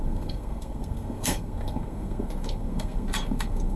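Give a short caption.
Scattered small clicks and taps of hard model parts being handled while a small screwdriver tightens a machine screw into the arm assembly.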